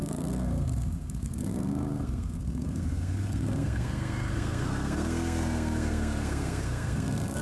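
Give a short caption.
ATV engine heard from the rider's seat, revving up and down repeatedly as the quad pushes through deep snow.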